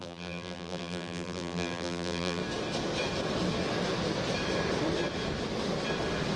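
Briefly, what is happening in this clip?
Steam locomotive's several-note whistle blowing the grade-crossing signal, long, long, short, long, over the rumble and clatter of the moving train heard from on board.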